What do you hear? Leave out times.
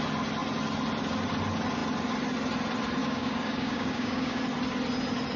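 Steady low hum of locomotive machinery with a fainter, higher steady tone above it; the pitch does not rise or fall.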